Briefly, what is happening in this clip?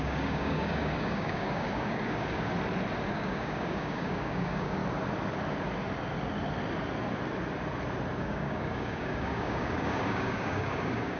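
Steady street traffic: passing cars and a van, their engines and tyres running past in a continuous rumble that swells and fades.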